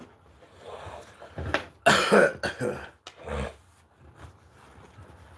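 A man coughing in a short bout about one and a half seconds in, a few harsh coughs with the loudest first, and a smaller cough or throat clearing shortly after.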